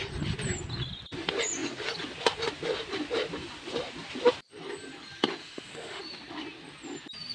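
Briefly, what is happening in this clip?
A metal spatula scraping and stirring a thick ground glutinous rice and tamarind mixture in a metal wok, in quick uneven strokes.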